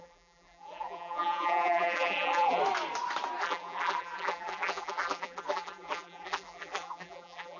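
Small crowd of football spectators cheering and shouting at a goal, starting about a second in, followed by scattered hand-clapping for several seconds.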